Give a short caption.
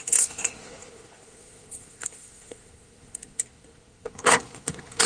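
Intermittent clicks, knocks and rattles of metal and plastic chainsaw parts being handled and fitted during assembly.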